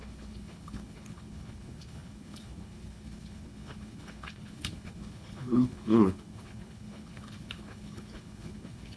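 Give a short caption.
A person chewing a mouthful of lobster and asparagus, faintly, with many small wet mouth clicks.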